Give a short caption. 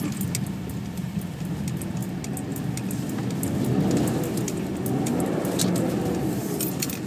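BMW E46 328i's straight-six engine heard from inside the cabin, revving up and falling back again and again as the car is drifted on snow.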